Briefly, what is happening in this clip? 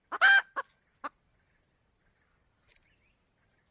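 Red junglefowl hen cackling.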